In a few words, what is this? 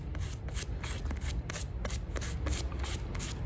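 sandpaper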